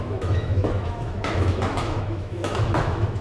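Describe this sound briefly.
Badminton play in a large hall: several sharp knocks of rackets striking a shuttlecock, with the patter of players' footwork and a murmur of voices underneath, each hit ringing briefly in the hall.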